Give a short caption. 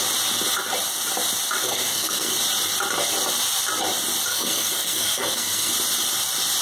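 Potato cubes sizzling steadily in hot mustard oil in a steel kadai, with a metal spatula scraping and clinking against the pan many times as they are stirred.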